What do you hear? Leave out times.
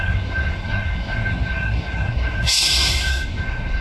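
Level-crossing warning bells ringing steadily over a low rumble.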